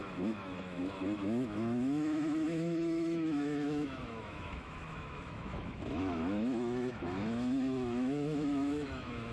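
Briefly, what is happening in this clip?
Yamaha 250 dirt bike engine racing under hard throttle, its pitch climbing and falling again and again.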